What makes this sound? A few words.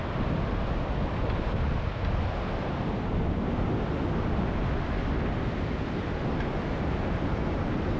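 wind and river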